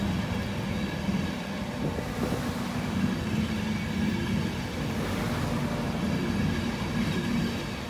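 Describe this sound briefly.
Electric LNER InterCity 225 train's Mark 4 coaches passing at speed: wheels rumbling on the rails.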